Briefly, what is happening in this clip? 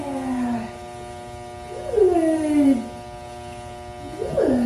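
A large dog whining: three drawn-out moans, each falling in pitch, over a steady electrical hum.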